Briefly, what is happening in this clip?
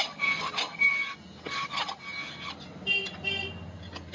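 Hand-turned valve seat cutter scraping metal from a valve seat in a new Eicher NC cylinder head.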